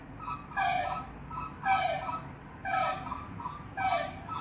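Flamingo calls: a nasal, goose-like honk repeated about once a second, each honk followed by a few shorter notes.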